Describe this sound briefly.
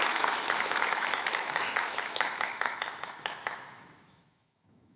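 Audience applauding.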